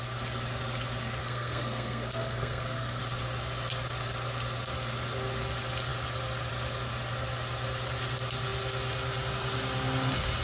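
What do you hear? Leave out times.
Breaded rice paper rolls shallow-frying in canola oil in a nonstick pan: a steady sizzle with many small scattered pops, over a low steady hum.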